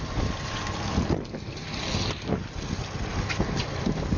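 Low, uneven rumble of a fishing boat, with wind buffeting the microphone and a few knocks.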